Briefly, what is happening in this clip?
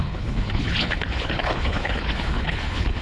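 German Luge 115 sled's runners rumbling and scraping over the packed snow of a toboggan run as it picks up speed, with wind on the microphone.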